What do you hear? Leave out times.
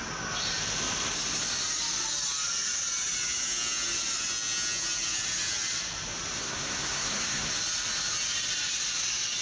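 Bercomex flower-bunching line running: belt drives whirring, with many sharp clicks and clacks from the machinery.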